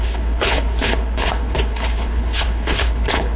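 A deck of tarot cards being shuffled by hand: a run of short, sharp card snaps, about two a second and unevenly spaced.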